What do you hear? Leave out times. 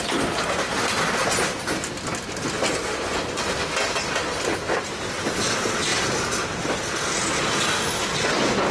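Railroad tank cars being shoved past at close range, their steel wheels rumbling and clicking over the rails and switch.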